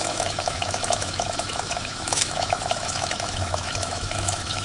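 Water poured in a steady stream from a kettle into an aluminium pot of browned lamb, splashing onto the meat: the water going in to start the broth.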